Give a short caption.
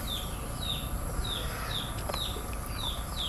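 Close-up eating sounds: a person sucking babylon snails out of their shells and chewing.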